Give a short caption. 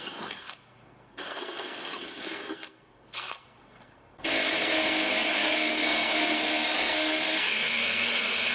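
A cordless drill boring corner holes through the Jeep's sheet-metal cowl in a few short bursts.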